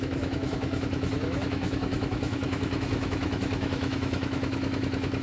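Wooden fishing boat's inboard engine running steadily under way, a loud constant hum with a fast, even pulse.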